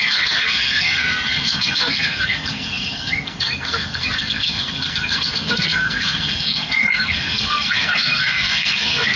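Red-winged blackbirds calling and singing together: many short overlapping calls, with rapid buzzy trills coming and going several times.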